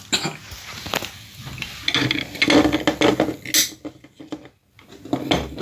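Handling noises: a string of clicks and clattering knocks as hard objects are moved and set down on a table. About four seconds in, the sound drops out completely for a moment.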